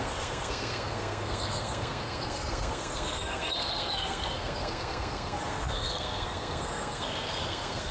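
Small woodland birds calling in the background: scattered short, high chirps and trills over a low steady rumble.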